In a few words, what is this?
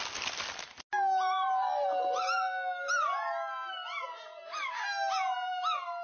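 dog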